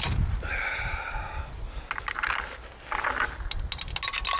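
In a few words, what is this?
rifle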